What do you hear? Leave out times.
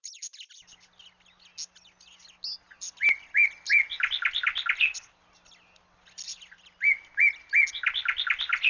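Fledgling common cuckoo begging to be fed.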